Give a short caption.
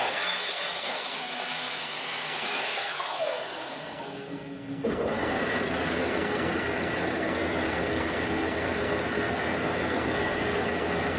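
A Makita sliding miter saw cuts through a wood board, its blade spinning down with a falling whine after the cut.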